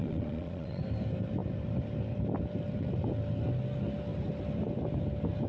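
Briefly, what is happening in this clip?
Small motorcycle's engine running while riding on a wet road, under a steady rush of wind on the microphone.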